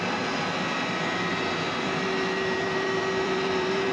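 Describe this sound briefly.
A Hoover SteamVac Widepath 9-amp carpet cleaner runs steadily as it is pushed over a rug, with a steady hum under the suction noise.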